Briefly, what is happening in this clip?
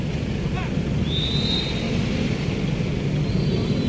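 Steady street-traffic rumble of motorcycle and car engines.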